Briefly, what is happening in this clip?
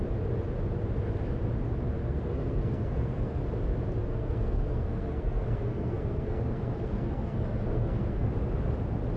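Steady low rumble of wind and moving river water.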